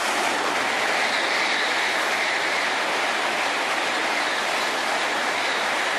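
N700-series Shinkansen bullet train passing at high speed: a loud, steady noise of wheels on rail and air that comes up suddenly at the start, holds, and fades away near the end.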